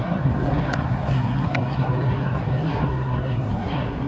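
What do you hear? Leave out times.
A steady low engine drone, from a distant motorboat or aircraft, holds level throughout. Faint light ticks sit over it, like small wavelets lapping on the pebbles.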